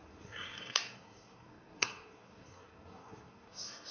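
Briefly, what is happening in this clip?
About eight sharp, separate clicks at irregular intervals over a faint steady hum and hiss.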